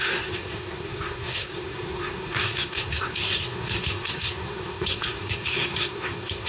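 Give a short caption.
Spoon tipping and spreading a salt curing mix over salmon in a plastic container.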